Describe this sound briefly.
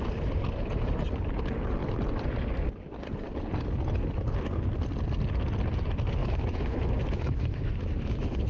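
Wind buffeting a mountain biker's on-board camera microphone, mixed with the rumble and rattle of the bike rolling fast down a dirt flow trail. The noise is loud and steady.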